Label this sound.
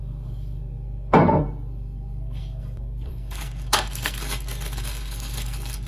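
knife chopping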